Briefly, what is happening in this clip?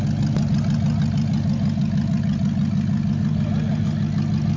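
Car engine idling with a steady, deep note as the car creeps past at walking pace.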